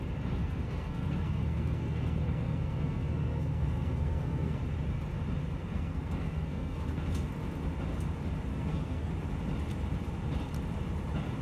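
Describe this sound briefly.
KiHa 75 diesel railcar running at speed, a steady low rumble of engine and wheels on the rails.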